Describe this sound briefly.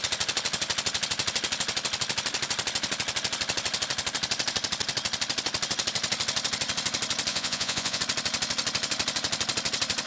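Single-cylinder 23 hp Peter diesel engine running steadily under load as it belt-drives a tubewell water pump, its exhaust firing in rapid, even beats.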